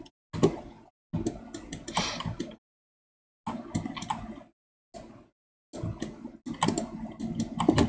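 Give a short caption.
Computer keyboard and mouse clicking in short bursts. The sound cuts off abruptly to silence several times between the bursts.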